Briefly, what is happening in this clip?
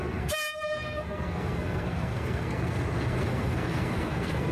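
Diesel locomotive with its engine running as a steady rumble that grows louder as it approaches.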